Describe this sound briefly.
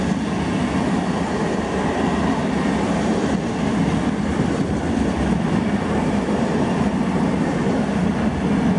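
Container wagons of a long freight train passing through a station without stopping: a loud, steady, unbroken noise of steel wheels rolling on the rails.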